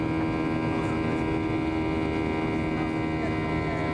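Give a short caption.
Boeing 737-800's CFM56-7B turbofan engines running at climb power, heard from inside the cabin beside the wing: a loud, steady drone with several steady humming tones that do not change.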